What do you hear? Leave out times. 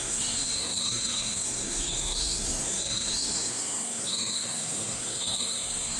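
Forest ambience: a steady, high-pitched insect drone, with a short rising call from an insect or bird repeated many times.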